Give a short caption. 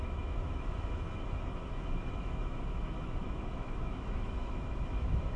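General Electric CF6 turbofans of a Boeing 767-300ER at high thrust on departure: a steady deep rumble overlaid with a whine of several steady high tones.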